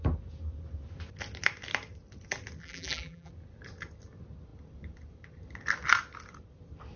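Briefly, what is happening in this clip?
A spatula stirring spinach into tomato sauce in a skillet, with small scraping clicks.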